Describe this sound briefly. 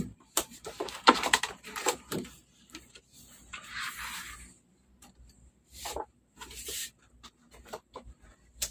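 Thin plastic optical film sheets from a 55-inch curved Samsung LED TV's backlight rustling and crinkling as they are lifted and handled.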